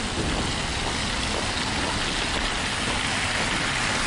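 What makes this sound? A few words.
fountain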